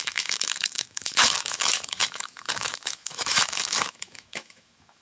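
Foil wrapper of a Panini Prizm basketball card pack being torn open and crinkled by hand. It is a run of crackling and ripping with the loudest tear about one and a half seconds in, dying away about four seconds in.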